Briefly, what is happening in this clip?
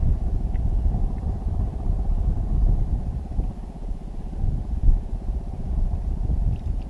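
Wind rumbling on the microphone over open water, rising and falling.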